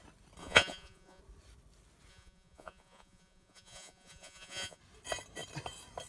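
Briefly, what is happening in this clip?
A hammer striking a metal ingot mould to knock out freshly cast copper, giving a series of metallic clinks and knocks.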